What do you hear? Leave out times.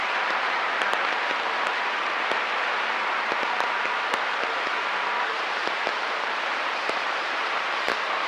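CB radio receiver hissing with steady band static between transmissions, with scattered faint crackles.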